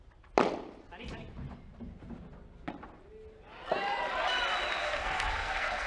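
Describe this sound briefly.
Padel rallies: a string of sharp, irregular knocks from paddles striking the ball and the ball hitting the glass walls and court.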